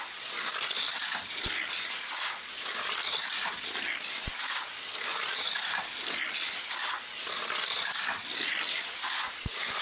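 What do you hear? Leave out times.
Matchbox Scorpions battery-powered toy car lapping a plastic track: a small electric motor whirring and the car clattering along the track. The rattle swells and fades in a regular cycle as the car circles, coming close and moving away again.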